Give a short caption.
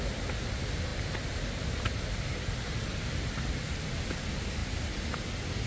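Steady, even rushing noise of a waterfall, unbroken throughout, with a few faint ticks scattered through it.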